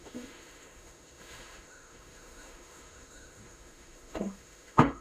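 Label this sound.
knocking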